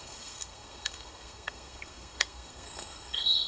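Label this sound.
clicks and bird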